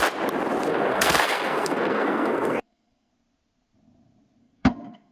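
Duck hunters' shotguns firing several shots over a loud rush of noise, which cuts off abruptly a little under 3 seconds in. Near the end a single shotgun blast sounds over the water, with a brief echo.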